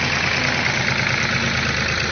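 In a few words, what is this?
tractor engine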